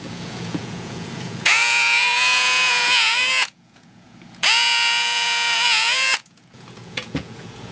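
Cordless drill running in two bursts of about two seconds each, a steady high whine as the twist bit bores mounting holes through a cured epoxy busbar base; the pitch dips briefly just before each stop.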